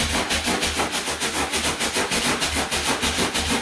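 Latex balloon rubbed rapidly back and forth against hair, a quick, even run of rustling friction strokes. The rubbing charges the balloon with static electricity.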